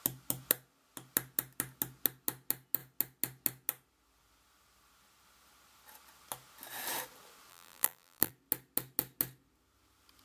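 Small hammer tapping a thin metal axle rod into a plastic toy propeller on a wooden board: quick light taps, about four a second, in two runs with a short rubbing noise in the pause between. The axle is a tight fit that has to be driven in.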